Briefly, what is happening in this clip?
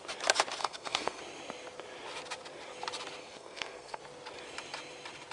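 Footsteps through dry leaf litter and brush, with twigs crackling and branches brushing past.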